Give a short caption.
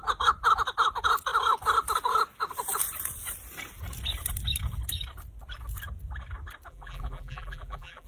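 Chukar partridges calling.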